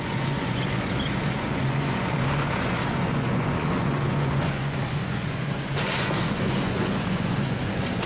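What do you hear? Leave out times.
Steady engine drone and noisy airfield background of an airport apron, with a few sharp knocks along the way.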